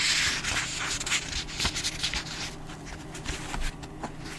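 Paper rustling about a second long, as a book page is turned, followed by a few soft clicks of handling.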